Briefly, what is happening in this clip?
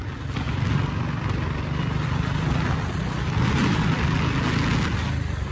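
Royal Enfield Bullet 350's single-cylinder engine and exhaust running steadily under way, heard from the rider's seat with wind and road rush.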